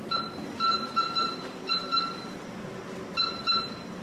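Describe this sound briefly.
Footsteps hurrying down a ship's interior stairway, about eight quick steps, mostly in pairs, each sounding a short high-pitched note. A steady machinery hum runs underneath.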